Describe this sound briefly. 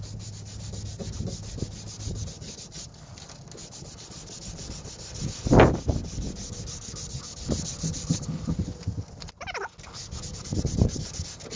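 Hand block-sanding a guide-coated painted body panel on a 1952 VW barn door bus.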